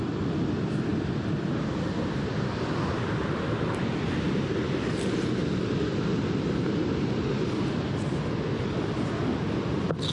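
Wind rumbling on the microphone over beach surf, a steady low noise with one brief sharp click near the end.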